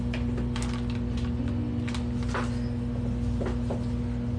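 A steady electrical hum, with a few brief, faint rustles of fabric as a dress is pulled on.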